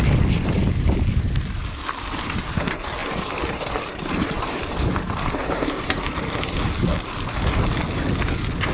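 Wind buffeting the microphone as a mountain bike rides fast over a rocky gravel trail, with a heavy low rumble, the crunch of tyres on gravel and the rattle of the bike over stones.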